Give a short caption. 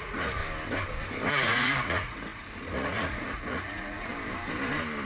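Off-road dirt bike engine being ridden hard, revving up and down as the throttle opens and closes over rough trail.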